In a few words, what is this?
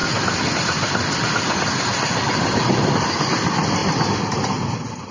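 freight train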